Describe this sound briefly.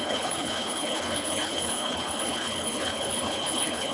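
Metal lathe running while a single-point tool cuts threads into the steel shank of a cast crane hook.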